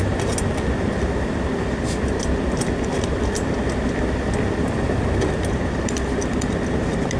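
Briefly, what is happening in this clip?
Cat eating from a bowl.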